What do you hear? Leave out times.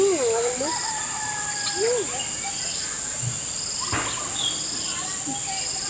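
Steady high-pitched drone of insects.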